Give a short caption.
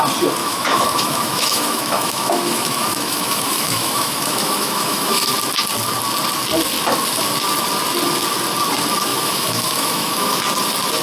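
Sliced mushrooms sizzling as they fry in hot oil in a steel frying pan on a gas burner, with scattered clicks and knocks as they are added and stirred.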